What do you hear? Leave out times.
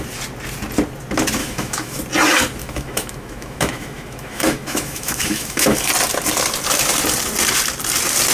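Cardboard mini-helmet box and its packaging being handled and opened by hand: crinkling and tearing, with scattered light knocks and clicks.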